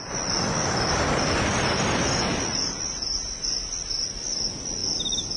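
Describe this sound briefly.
Crickets chirping in a steady, high pulsing trill.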